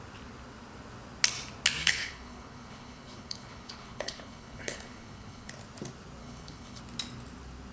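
Walnuts cracked in a metal hand nutcracker: three sharp cracks of shell close together about one and a half seconds in, then scattered lighter clicks and snaps of shell pieces, over a steady low hum.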